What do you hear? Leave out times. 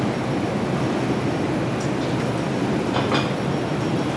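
Steady low hum and hiss of room noise.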